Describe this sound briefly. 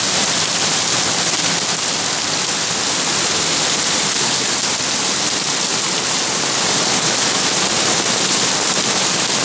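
Heavy rain pouring down on a yard and carport roof, a loud, steady hiss, with runoff sheeting off the roof edge.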